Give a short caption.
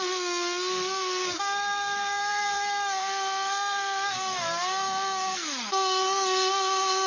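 Stihl two-stroke chainsaw cutting into a carving log at high revs.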